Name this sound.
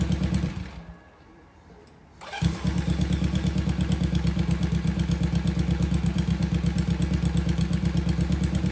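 motorcycle engine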